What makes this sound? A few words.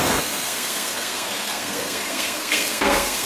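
knock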